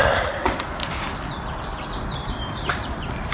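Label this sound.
breath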